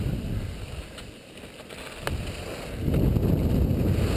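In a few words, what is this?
wind, skis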